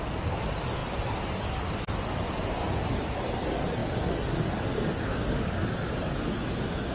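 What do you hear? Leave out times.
River water rushing over a low concrete check dam into the rocky channel below.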